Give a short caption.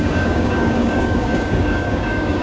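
Freight train rolling past at close range, a steady rumble of wheels on rail as the cars go by.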